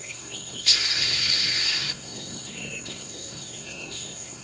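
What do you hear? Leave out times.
Insects keep up a steady high-pitched drone while a bird gives short chirps over and over.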